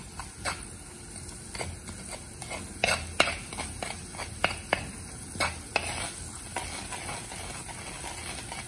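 Spoon stirring and scraping hot oil with mustard seeds, cumin, curry leaves and green chillies in a clay pot, with scattered sharp clicks over a low sizzle. The oil is only just hot enough for the seeds to begin to crackle.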